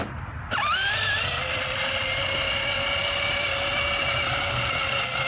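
Small electric motor of a battery-powered kiddy ride-on quad whining steadily as the toy drives along, starting about half a second in with a rising pitch after a few clicks.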